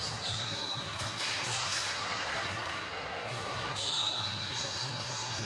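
Basketball game in a gym: a ball bouncing on the floor, with short high sneaker squeaks and players' voices in the background.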